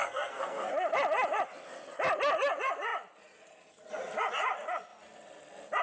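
Dogs whining and yipping for food in about four short bursts of wavering, rising-and-falling cries.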